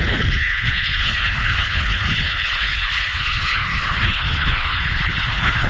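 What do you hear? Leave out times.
Zipline trolley running along a steel cable: a steady whirring hiss with a low rumble underneath.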